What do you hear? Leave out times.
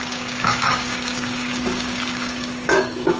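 Sliced potatoes sizzling in hot oil in a frying pan.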